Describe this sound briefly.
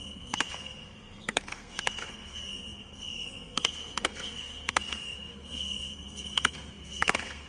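Consumer firework barrage (Brothers Pyrotechnics Xccelerator, a 200-shot Cat 2 combination Roman candle) firing.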